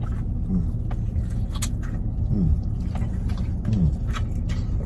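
A person biting into and chewing a piece of hot fried chicken, with scattered wet mouth clicks and a few short hummed "mm" sounds.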